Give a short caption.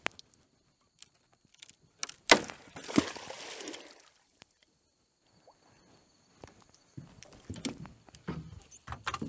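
Water splashing and sloshing with knocks and clatter against the boat as a hooked barramundi is hand-lined in and scooped up in a landing net. The sounds are irregular.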